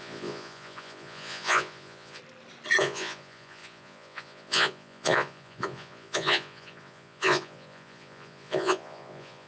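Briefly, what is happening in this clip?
Spatula scraping and knocking against a wok while stir-frying vegetables and shrimp.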